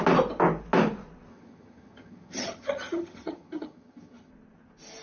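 A woman's muffled cries through a cloth gag: about four short, loud sobbing cries in the first second, then quieter whimpers, and a breath near the end.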